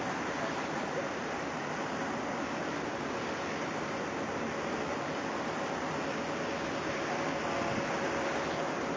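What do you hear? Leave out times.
Steady rushing outdoor noise from a high rooftop: wind across the microphone mixed with the wash of distant road traffic below.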